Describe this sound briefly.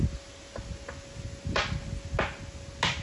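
Scattered sharp clicks and knocks on the steel frame.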